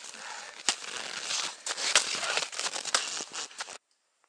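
Snow and ice crunching and scraping, with a few sharp cracks, as a beaver trap is worked out of a hole in lake ice. It cuts off abruptly about three and a half seconds in.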